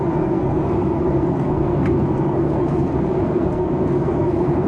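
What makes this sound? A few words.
airliner cabin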